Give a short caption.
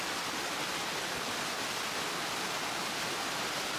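Small waterfall cascading over stepped rock ledges: a steady, even rush of falling water, with the creek running relatively low.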